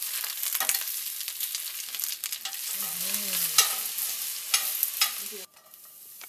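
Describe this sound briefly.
Baby bok choy sizzling loudly in a hot stainless steel skillet with chopped garlic, turned with metal tongs that click against the pan.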